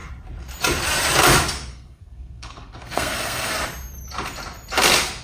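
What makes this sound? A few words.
cordless drill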